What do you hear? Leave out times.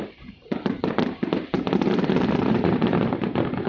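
New Year's fireworks display.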